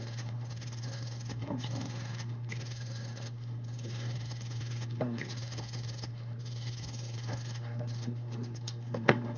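Scrubbing a small black plastic toy part by hand in soapy water: runs of rapid rubbing strokes broken by short pauses, with a few sharp clicks near the end.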